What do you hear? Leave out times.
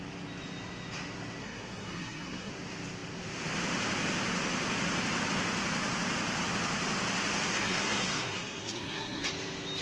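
Multi-head industrial embroidery machines running: a steady mechanical noise over a low hum.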